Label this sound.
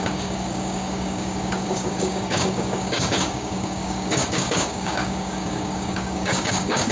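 sponge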